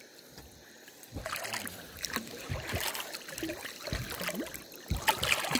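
River water sloshing and splashing irregularly around people moving through it, starting about one and a half seconds in after a quiet start.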